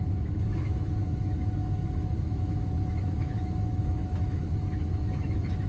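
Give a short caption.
Steady jet-engine and rolling rumble heard inside the cabin of a Boeing 777-300ER moving along the ground.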